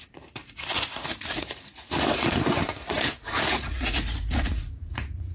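Brown paper wrapping on a card pack being torn open by hand, with paper crinkling in irregular bursts that stop just after five seconds in.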